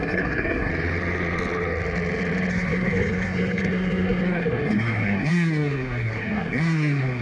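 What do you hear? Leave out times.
Motocross dirt bike engine, heard close up while riding, revving up and dropping back again and again as the throttle opens and closes through the gears.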